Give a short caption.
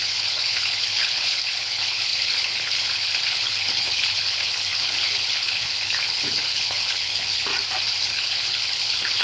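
Battered fish pieces deep-frying in hot oil make a steady sizzle. A few faint knocks come through it as a slotted spoon touches the pan while turning and lifting out the fried pieces.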